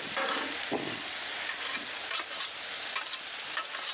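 Sliced peppers and onions sizzling on a steel Blackstone flat-top griddle, with metal spatulas scraping and clacking against the griddle top as the vegetables are tossed: a steady sizzle broken by about eight sharp strokes.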